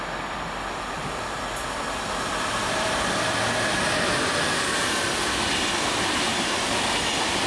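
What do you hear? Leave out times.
Electric passenger trains passing through suburban stations: a steady run of wheel and rail noise with clicking over the rail joints.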